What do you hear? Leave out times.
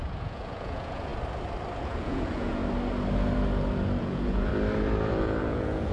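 Busy street traffic: buses and cars running past in a steady rumble, with wind buffeting the microphone.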